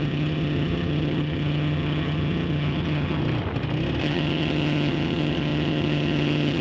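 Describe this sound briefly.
Motorcycle engine running steadily under way, heard from on the bike.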